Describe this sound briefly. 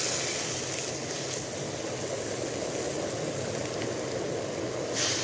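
A small river rushing steadily.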